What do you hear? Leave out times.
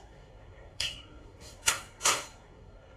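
Metal wire whisk and measuring cup clinking and knocking against a glass mixing bowl.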